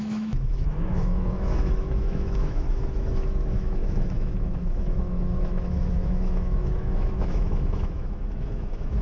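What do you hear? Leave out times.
Suzuki Swift engine held at high, steady revs while the car spins its wheels through snow, over a heavy rushing noise.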